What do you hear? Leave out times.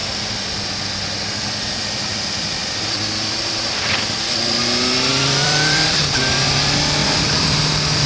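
Suzuki GSR750's inline-four engine heard from onboard the moving motorcycle.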